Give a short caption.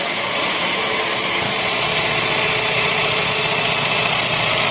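Festool Domino joiner running steadily with a dust extractor pulling through its hose, a continuous whir as it cuts mortises for the door joints.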